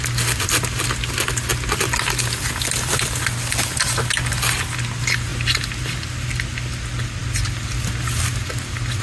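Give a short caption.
Pomeranian puppies eating dry kibble from a plastic bowl.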